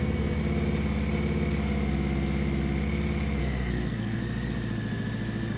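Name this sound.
motorcycle engine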